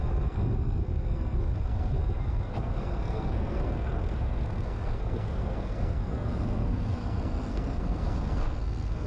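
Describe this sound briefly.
Wind rushing over the microphone while cycling along a road.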